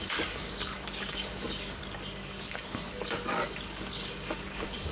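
Small birds chirping in the background, with two sharp clinks about three seconds apart from a metal spoon knocking against a ceramic bowl.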